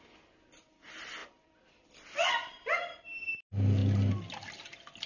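A small child's two short, high squeals, each rising and then quickly falling in pitch. After that, a washing machine's low hum starts abruptly and fades within about a second, with foamy water churning.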